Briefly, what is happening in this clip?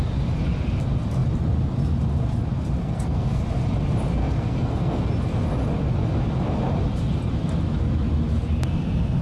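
Running noise of a Tokaido Shinkansen heard from inside the passenger cabin at speed: a steady low rumble with a fainter hiss above it, unchanging in level.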